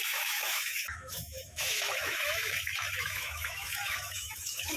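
Water gushing and splashing. The sound drops away briefly about a second in, then comes back suddenly.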